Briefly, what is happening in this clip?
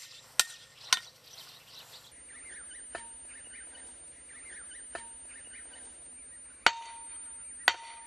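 Hammer blows driving a thin metal stake into the ground: sharp metallic hits, three in quick succession.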